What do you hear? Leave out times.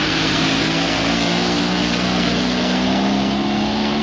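A vehicle engine running, its pitch slowly climbing.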